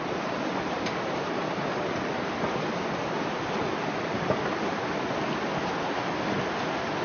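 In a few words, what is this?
stream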